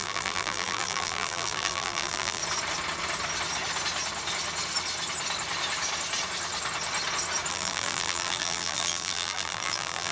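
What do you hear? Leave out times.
Shantui bulldozer's diesel engine running steadily under work, with a couple of short knocks.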